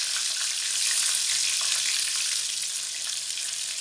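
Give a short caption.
Breaded chicken pieces frying in hot oil in a pan: a steady sizzle with scattered crackles.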